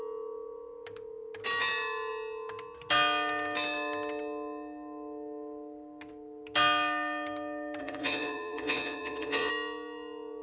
Hotel De Ville, Armentières, France - Armentières - Carillon
Armentières
Beffroi de l'hôtel de ville - carillon
Ritournelles automatisées pour 16h et 16h30